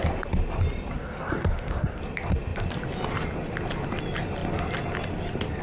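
Small dog, a Shih Tzu–Pomeranian mix, gnawing a dental chew stick: faint, irregular clicks and crunches of teeth on the chew.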